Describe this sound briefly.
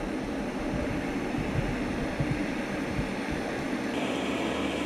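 TIG arc welding steel motor mount plates with a Prime Weld TIG 200 inverter welder: a steady hiss and hum that shifts in tone several times as the weld goes on, with a few sharp clicks.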